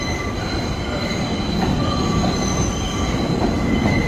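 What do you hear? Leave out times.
New York City Subway 3 train of R62 cars pulling into a station, its wheels squealing in several steady high tones over the rumble of the cars, getting louder as it comes alongside.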